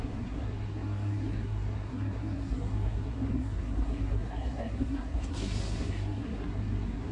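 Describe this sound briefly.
City traffic on a wet road: a steady low engine rumble from buses and cars.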